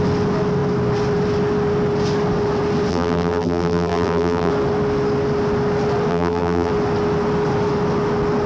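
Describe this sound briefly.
Interior running noise of a MAN articulated trolleybus in motion.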